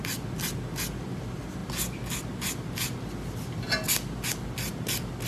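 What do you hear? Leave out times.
A small file rubbed in short, quick strokes along the edge of the grip tape on a fingerboard deck, sanding it down.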